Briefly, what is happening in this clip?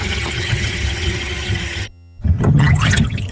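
Hands setting whetstones into a metal pan of water.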